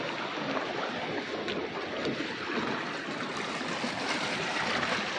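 Steady lakeside water noise: small waves lapping at a wooden dock, an even rushing sound with no engine note or distinct splashes.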